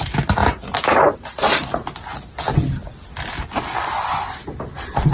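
Paper rustling and scraping as a large picture-book page is turned and smoothed flat by hand, in several short, quiet strokes.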